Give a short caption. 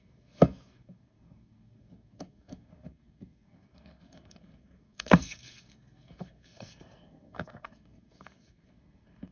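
A cardboard AirPods box handled and turned on a tabletop: irregular taps and knocks of the box against the table and fingers.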